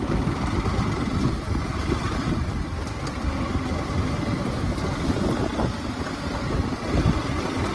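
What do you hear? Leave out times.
Motorcycle running while ridden over a rough gravel road: a steady engine rumble and road noise, with scattered small clicks and knocks.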